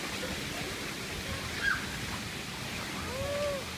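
Steady rushing poolside water noise, with a brief high squeak about two seconds in and a short rising-and-falling voice sound near the end.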